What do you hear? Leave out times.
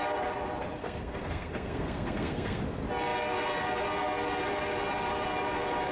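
Freight cars rolling past, with steady rumble and the clickety-clack of wheels over rail joints.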